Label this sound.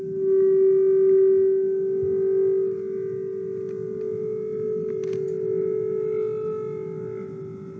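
singing bowl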